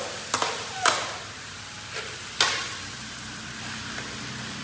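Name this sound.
wok stirring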